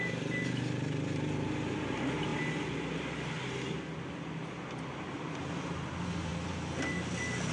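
Steady low hum inside a car cabin. A sharp click, then short high beeps, comes near the start and again about six and a half seconds in.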